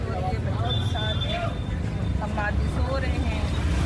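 Auto-rickshaw engine running with a steady low rumble, with people's voices talking over it.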